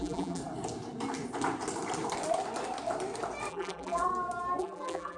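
Children's voices and scattered clapping from a young audience, with a child's voice speaking clearly over them near the end.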